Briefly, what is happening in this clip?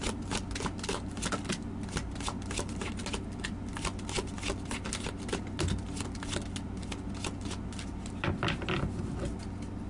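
Oracle cards being shuffled by hand and laid down on a table.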